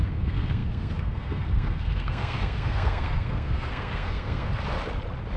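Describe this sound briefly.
Wind buffeting the microphone and water splashing against the hull of a kayak moving across choppy water.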